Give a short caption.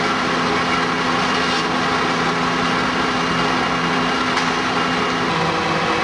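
Fire engines' engines running steadily at the scene, a constant mechanical drone.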